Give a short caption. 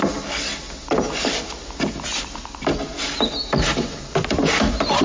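Slow, uneven footsteps of shoes knocking on a hard stage floor.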